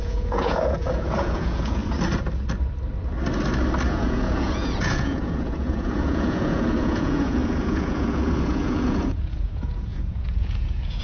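Electric drivetrain of a 1/10-scale RC rock crawler whirring as it crawls over rock and log, with a few knocks about half a second in; the running sound stops abruptly about eight and a half seconds in. A low rumble sits underneath throughout.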